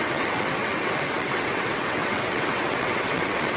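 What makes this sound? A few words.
rain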